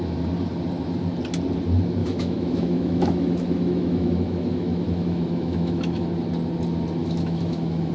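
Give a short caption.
John Deere 1270G forest harvester working, heard from inside its cab: the diesel engine and hydraulics run steadily under load. Scattered short knocks and clicks come from the H480 harvester head and boom handling the tree.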